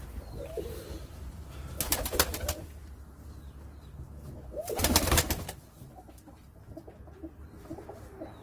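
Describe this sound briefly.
Domestic pigeons cooing softly in a loft.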